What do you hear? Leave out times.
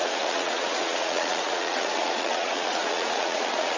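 A large congregation praying aloud all at once: a steady, dense roar of many voices with no single words standing out.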